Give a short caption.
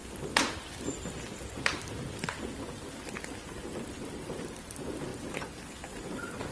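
Steady rain.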